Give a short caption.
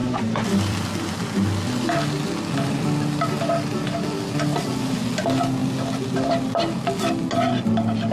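Chicken stir-fry sizzling in a nonstick frying pan while a spatula stirs and scrapes it, with many small clicks and scrapes of the spatula on the pan.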